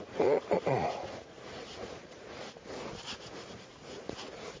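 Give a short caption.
A young horse moving under saddle on soft arena dirt: scattered hoof steps and tack noises.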